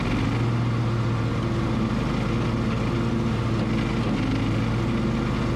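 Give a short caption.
Cub Cadet XT1 ST54 riding lawn mower running steadily under load while mowing tall, thick grass and weeds. Its engine note wavers slightly in pitch now and then.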